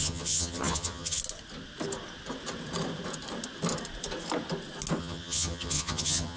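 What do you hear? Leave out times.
Ratchet stainless steel band tensioning tool being cranked.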